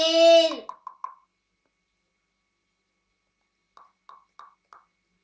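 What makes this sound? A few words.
child voice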